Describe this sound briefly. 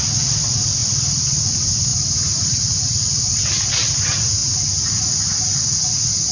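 Steady, high-pitched chorus of insects such as crickets or cicadas, with a low hum beneath it and a few faint clicks.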